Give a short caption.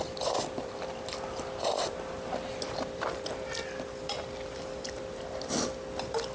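Someone eating noodle soup: slurping and chewing noodles, with chopsticks clicking against a stainless steel bowl now and then. A steady low hum runs underneath.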